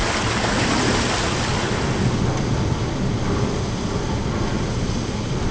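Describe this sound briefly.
Steady rushing of water at the hydropower-driven water wheel that hauls the boat carriages over the inclined plane.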